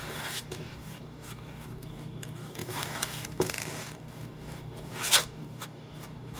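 A spoon scraping and stirring thick flour-and-water dough in a small metal camping pot: scattered scrapes, the loudest about five seconds in.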